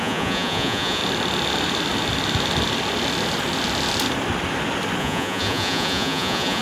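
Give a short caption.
Small brushed DC can motor running off a 5 V transformerless capacitive-dropper supply.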